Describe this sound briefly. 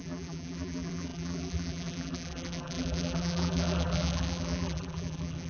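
Motor vehicles passing.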